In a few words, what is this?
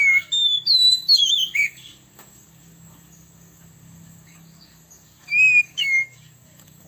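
magpie-robin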